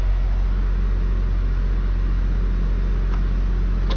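Semi-truck engine heard from inside the cab, a steady low drone, with two faint short clicks near the end.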